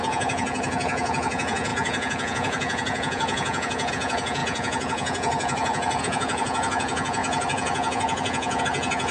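Boat engine running steadily under way, a loud, even, rapid chugging hum.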